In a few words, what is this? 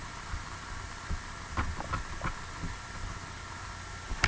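clicks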